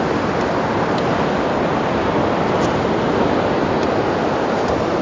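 Steady sea and surf noise mixed with wind rushing over the microphone, with a few faint ticks.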